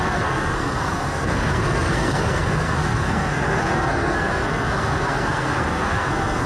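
Steady street traffic noise from motorbikes and cars passing, a little louder from about a second in.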